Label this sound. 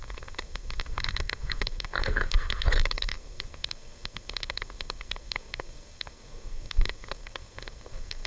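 tyre scrubbing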